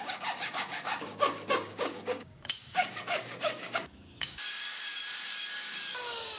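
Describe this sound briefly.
Hand chisels and gouges paring and shaving wood: a steady run of short, rapid scraping cuts. The character of the cutting changes abruptly a few times as different carving clips follow one another.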